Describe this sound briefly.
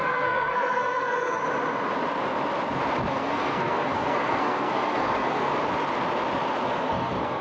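Tsukuba Express train running through an underground station at speed without stopping: a steady rush of wheels and motors.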